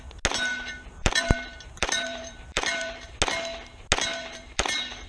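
Canik TP9SFx 9mm pistol fired eight times in a steady string, about three-quarters of a second apart, with 147-grain ammunition. Each shot is followed by a brief ringing clang of a hit steel target.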